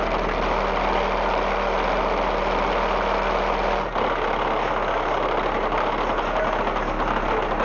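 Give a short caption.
MTX 7500 subwoofer playing heavy bass from a hip-hop track at high volume, its cone flexing through very large excursions. A steady deep bass tone holds throughout.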